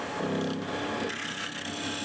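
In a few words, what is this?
wood lathe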